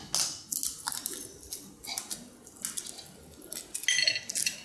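Dried coffee cherry husks and beans handled between fingers on a ceramic plate: a scattered series of small dry crackles and clicks, with a cluster near the end.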